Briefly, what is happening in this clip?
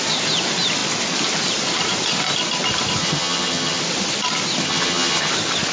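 Mostly quiet, with a few faint short high squeaks from puppies at play.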